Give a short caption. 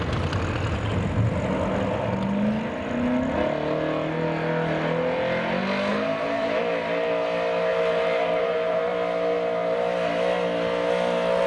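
Gas-engined Chevy 4x4 pulling truck under full load on the pull.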